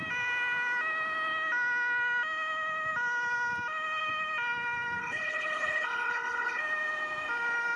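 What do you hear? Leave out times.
Ambulance's German two-tone siren (Martinshorn) alternating steadily between two notes.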